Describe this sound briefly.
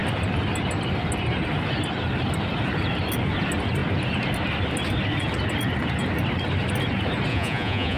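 Steady rumble of city traffic.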